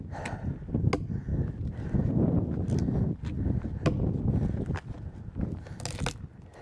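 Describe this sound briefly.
A heavy, wet log being levered with a pulp hook and rolled over dirt and gravel.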